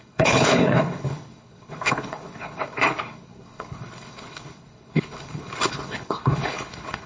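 Kitchenware clatter: a glass serving plate set down on the counter and metal tongs clinking and scraping in a stainless steel bowl as sauced wings are tossed. The loudest clatter comes about half a second in, followed by scattered softer clinks.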